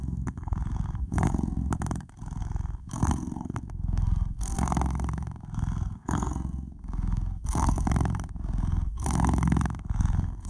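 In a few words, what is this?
cat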